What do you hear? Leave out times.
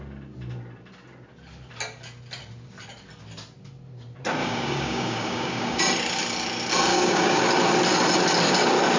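Hand turning tool cutting a spinning wooden spindle on a wood lathe.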